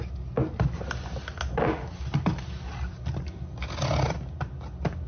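Several knocks and thumps as items are moved about and set down on a table, the loudest about one and a half seconds in. About three and a half seconds in, a brief scratchy scrape as a fingernail slits the packing tape along the seam of a cardboard box.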